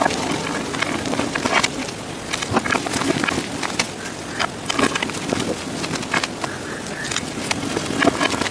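A hand crushing and crumbling pieces of gym chalk reformed with cornstarch paste. Irregular crunchy crackles come about one or two a second as it breaks, while crumbs patter onto a pile.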